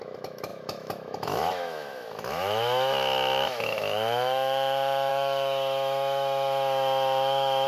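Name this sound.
chainsaw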